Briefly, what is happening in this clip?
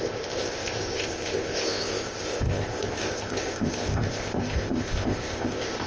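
Water sprinkling from a watering can's rose head onto damp straw mulch and mushroom compost in a plastic tub. It makes a faint, steady patter with scattered small drip ticks.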